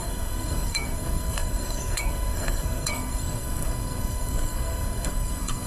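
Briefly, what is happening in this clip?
Metal spoon clinking lightly against a ceramic bowl while scooping soup.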